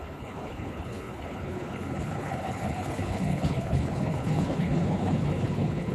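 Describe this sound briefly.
Shin-Keisei 8800 series electric train pulling into a station platform, growing steadily louder as it approaches.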